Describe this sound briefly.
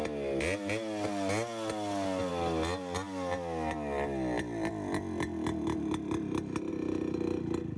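Yamaha RX100 two-stroke single-cylinder motorcycle with twin original silencers and cut mufflers, running full loud and revving through repeated rising sweeps as it rides up.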